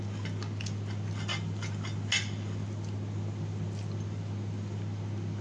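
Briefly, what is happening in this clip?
Plate and utensils clinking as fried chicken is handled and eaten, with a few sharp clinks.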